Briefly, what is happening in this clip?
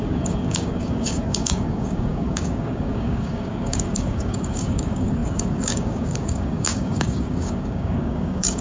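Paper cigar overlay band being peeled off by fingers.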